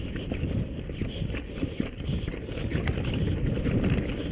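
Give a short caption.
Wind buffeting the microphone, with the rattle and tyre noise of a mountain bike on rough ground.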